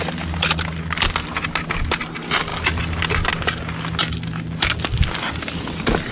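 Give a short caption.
Ice axes and crampons striking snow and ice, with climbing hardware clinking.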